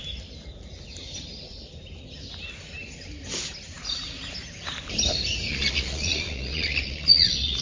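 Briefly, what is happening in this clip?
Many quick, high-pitched bird chirps and calls over a steady low rumble.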